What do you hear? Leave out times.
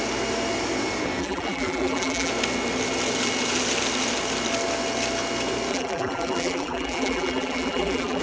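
Shark upright vacuum cleaner running steadily as it is pushed back and forth over carpet, sucking up scattered small debris.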